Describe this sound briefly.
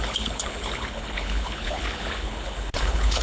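Stream flowing steadily.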